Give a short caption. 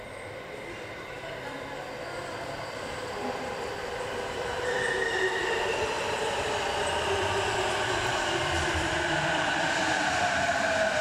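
A JR East E233-2000 series electric train pulls into an underground station. Its rumble builds and its motor whine falls in pitch as it brakes, with a brake and wheel squeal.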